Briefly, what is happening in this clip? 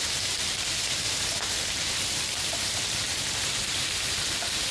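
Pork-belly-wrapped freeze-dried tofu rolls sizzling steadily in hot oil in a frying pan as they brown.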